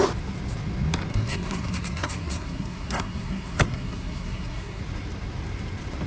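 A vehicle engine running steadily at idle, with a few sharp clicks and knocks over it.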